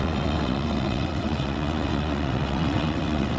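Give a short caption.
John Deere 9300 tractor's 12.5 L six-cylinder turbo diesel engine running steadily.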